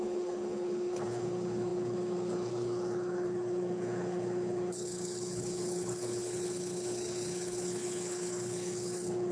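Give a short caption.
Dust collector running with a steady hum.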